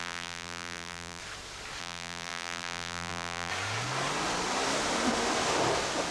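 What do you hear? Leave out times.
A vehicle driving along a wet, muddy trail: a steady rushing noise of tyres through water and mud.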